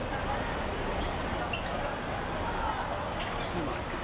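Ambience of an outdoor five-a-side football match: distant calls from players and onlookers and a few faint ball kicks over a steady low background rumble.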